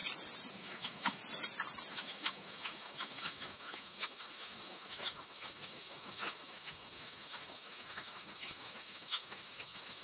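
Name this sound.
insects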